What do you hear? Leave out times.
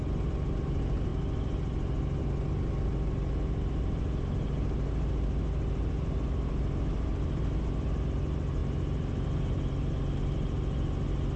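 Helicopter running with a loud, steady drone of engine and rotor, holding several unchanging tones over a constant rumble.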